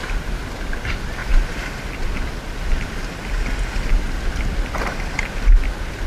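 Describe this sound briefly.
Wind rumbling on the microphone over small waves lapping at a dock's edge.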